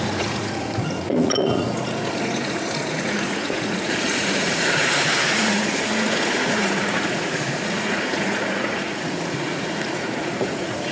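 Two sharp clinks against a non-stick pan about one and a half seconds in, then chicken and potato curry simmering and bubbling as it is stirred, swelling to its loudest in the middle and settling again.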